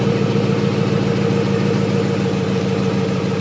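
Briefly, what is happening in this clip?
The 6.4-litre HEMI V8 of a 2014 Jeep Grand Cherokee SRT idles steadily through an aftermarket Borla ATAK exhaust, heard at the tailpipes as an even, rapid pulse. It is picked up by an iPhone microphone.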